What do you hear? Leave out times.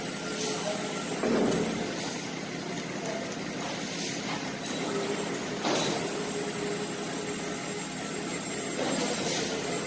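Steady drone of the hydraulic drive running as a truck-mounted folding loading ramp unfolds under hydraulic cylinder power, with occasional metal clunks from the ramp sections.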